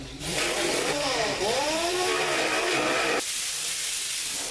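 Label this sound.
air tool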